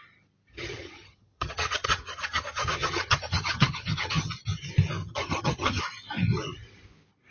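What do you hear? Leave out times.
Pen scribbling on a sheet of paper held close to the microphone.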